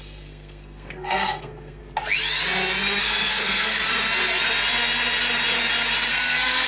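Handheld electric power-carving tool switching on about two seconds in, its whine rising quickly and then running steadily as it grinds bulk off a block of carving wood. Before it starts there are a few light knocks and one short scraping burst.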